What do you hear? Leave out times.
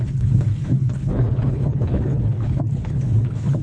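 Water rushing and splashing along the hull of an outrigger canoe as it is paddled, with a steady low wind rumble on the microphone.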